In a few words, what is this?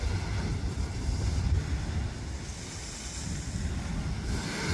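ocean waves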